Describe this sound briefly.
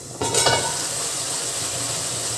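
Chicken curry simmering in a covered pan.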